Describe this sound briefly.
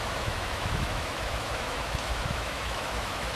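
Elbow River flowing fast and shallow over a gravel and cobble bed: a steady rush of moving water.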